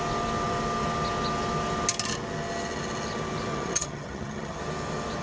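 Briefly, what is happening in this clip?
Washing machine wash motor running on test with a steady electric whine and hum.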